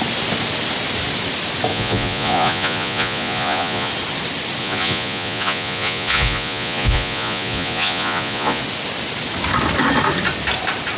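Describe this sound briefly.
Scattered light knocks and clicks.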